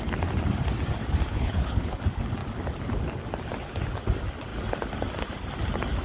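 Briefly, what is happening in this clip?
Wind buffeting the microphone in uneven gusts over a steady hiss, with scattered sharp ticks throughout.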